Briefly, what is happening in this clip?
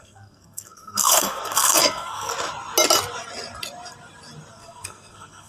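Eating sounds: chewing and slurping noodles.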